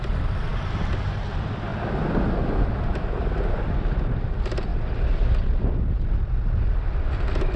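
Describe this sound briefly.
Wind buffeting the microphone of a rider on an electric bike running at speed, steady and heavy in the low end.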